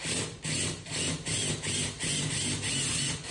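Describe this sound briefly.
Cordless drill-driver running bolts into a rotary hammer's housing, in short repeated bursts of the trigger.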